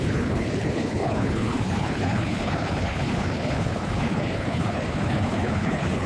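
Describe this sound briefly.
Mountain creek cascading over mossy boulders: a steady rush of whitewater.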